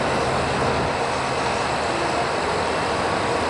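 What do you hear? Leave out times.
Steady outdoor background noise: an even, continuous rushing hum with no distinct events.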